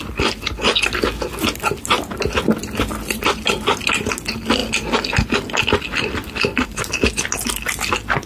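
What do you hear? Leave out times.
Close-miked eating: crunchy bites into crisp fried chicken coating and wet chewing, a steady run of small crackling crunches.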